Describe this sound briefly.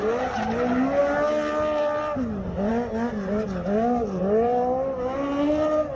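Small race car's engine revving hard through a burnout, its pitch swooping up and down in quick repeated surges as the car spins donuts.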